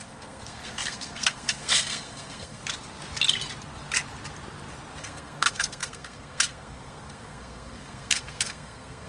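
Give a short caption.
Plastic Lego bricks and toy vehicles clicking and knocking as they are handled and pressed together, in irregular sharp clicks.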